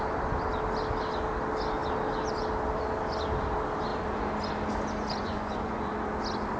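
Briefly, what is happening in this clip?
Irish Rail 8100 class DART electric multiple unit running away into the distance, a steady rumble with a constant hum that slowly fades.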